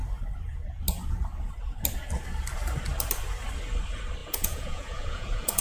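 Scattered computer mouse clicks, roughly one a second and some in quick pairs, over a low steady hum.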